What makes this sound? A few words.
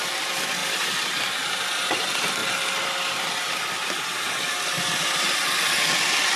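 robot vacuum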